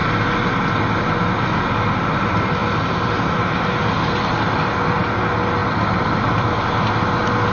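New Holland TR99 combine running steadily under load while harvesting soybeans: a constant machine drone with a low hum and a thin steady whine above it.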